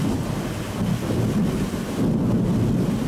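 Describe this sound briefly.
Heavy downpour hissing steadily onto trees during a summer thunderstorm.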